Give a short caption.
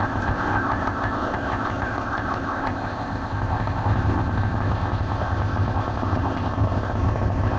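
Motorized bicycle's two-stroke engine running while riding.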